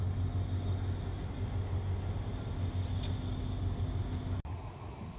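Diesel locomotive engine running with a steady low drone. The sound drops off abruptly near the end.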